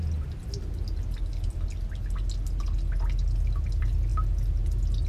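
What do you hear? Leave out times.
Old gasoline leaking from a broken valve on an old generator, dripping steadily into a drain pan of collected fuel.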